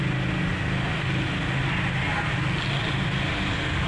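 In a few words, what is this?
engine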